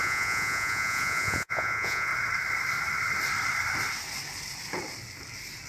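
Milk tea boiling and frothing in a steel saucepan: a steady hiss of bubbling that breaks off for an instant about a second in and fades about four seconds in.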